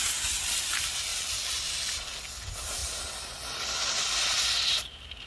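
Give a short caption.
Showtime Fireworks Mini Smoke smoke firework hissing after its fuse is lit, as it gives off coloured smoke.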